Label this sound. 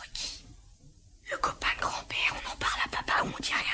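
whispering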